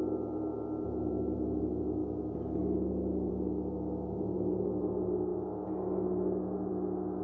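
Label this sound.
gong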